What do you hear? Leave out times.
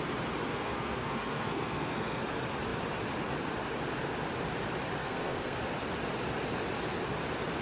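Small waterfall cascading over rock ledges into a rocky pool: a steady, even rush of falling water.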